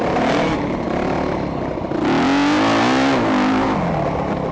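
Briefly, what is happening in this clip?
2008 Yamaha YZ250F's 250cc four-stroke single-cylinder engine at race pace, revving up and dropping back over and over as the rider works the throttle and shifts.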